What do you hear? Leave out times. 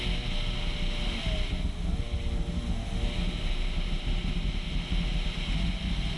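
A two-stroke Yamaha personal watercraft's engine runs at speed, with its pitch dropping and climbing back several times as the throttle changes. A heavy rush of wind and water noise runs under it.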